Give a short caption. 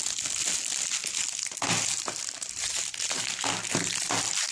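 Clear plastic shrink wrap on a Blu-ray case crinkling and tearing as it is handled and peeled off. Scattered sharp crackles come first.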